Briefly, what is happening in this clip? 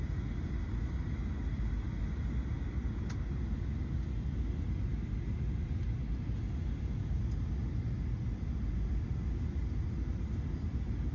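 Steady low rumble of an airliner heard from inside the cabin, engines and rushing air, on final approach to the runway.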